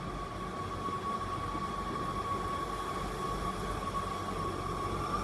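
East Midlands Trains Class 156 and Class 158 diesel multiple units pulling out of the station: diesel engines running under a low rumble, with a steady high whine that rises slightly in pitch near the end as the train gathers speed. The sound grows gradually louder.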